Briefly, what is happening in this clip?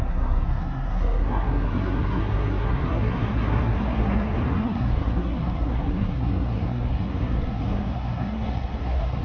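Car driving on a wet road: a steady low engine drone under tyre noise.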